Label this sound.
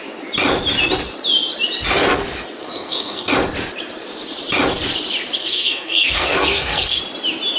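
trowel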